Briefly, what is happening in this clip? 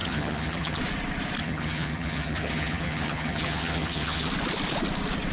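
Hooked sea fish thrashing and splashing at the water's surface beside a small boat.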